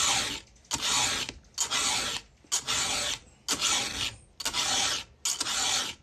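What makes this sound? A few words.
chainsaw file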